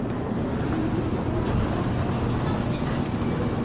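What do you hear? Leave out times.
Busy railway station ambience: people climbing a stairway toward a platform.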